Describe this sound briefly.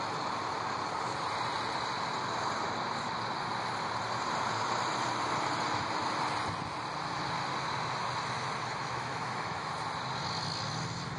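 A line of school buses running and pulling away one after another: a steady mix of engine and road noise.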